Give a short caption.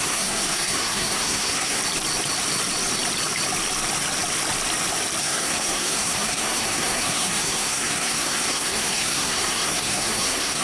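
Steady rush of a flowing mountain creek.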